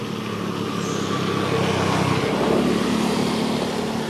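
A motor vehicle passing off-screen: engine and tyre noise that grows louder to a peak a little past halfway, then fades.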